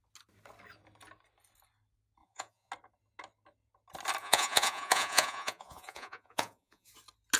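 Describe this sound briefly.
Hard plastic toy cases being handled and opened, giving scattered sharp clicks and knocks.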